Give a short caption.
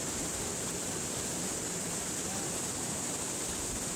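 Steady rush of flowing stream water, an even hiss at a constant level.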